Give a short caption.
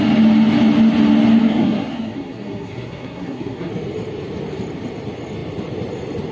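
WAP7 electric locomotive at the head of a passenger express, approaching and passing at speed. The rumble grows steadily.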